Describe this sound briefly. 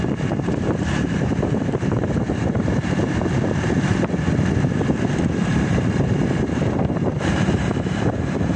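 Yamaha motorcycle engine running steadily.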